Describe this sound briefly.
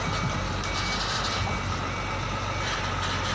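Diesel container truck manoeuvring slowly with its engine running low and steady, a reversing alarm beeping repeatedly, and a few short hisses.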